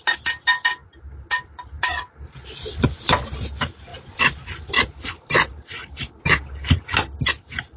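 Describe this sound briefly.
Metal spoon stirring a soy-sauce seasoning in a ceramic bowl, clinking and scraping against the sides in quick, irregular taps.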